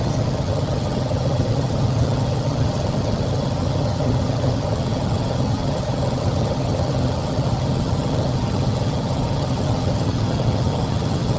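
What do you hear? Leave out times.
Light airplane's piston engine and propeller droning steadily in flight, a constant low hum with steady higher tones over it and no change in power.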